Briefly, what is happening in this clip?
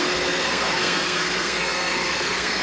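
Robot vacuum cleaner running: a steady whirring noise with a faint low hum.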